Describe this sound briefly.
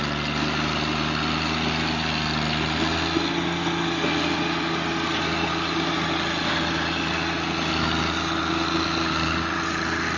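John Deere 1025R compact tractor's three-cylinder diesel running under load as it drives a flail mower through blackberry vines.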